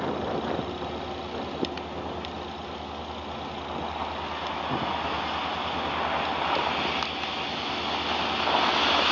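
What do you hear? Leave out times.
Diesel-electric freight locomotive running as it approaches slowly along a street track, its engine a steady drone.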